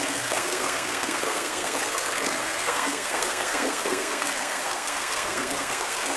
Gembloux, Belgique - Strange bubbles
In an underground mine, a very strange bubbles system, in a water tank. This is natural and this comes back naturally every 50 seconds. But why ??? In fact, it was funny.